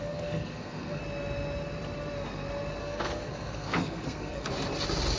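Diesel engines of a JCB 3DX backhoe loader and a Swaraj tractor running together, with a steady whine and a few sharp knocks in the second half.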